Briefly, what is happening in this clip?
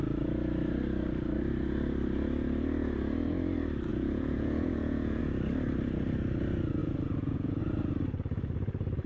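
KTM 350 EXC-F's single-cylinder four-stroke engine running under a changing throttle while riding.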